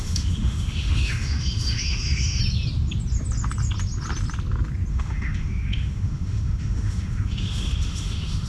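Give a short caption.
Birds chirping and singing in quick, varied phrases over a steady low rumble.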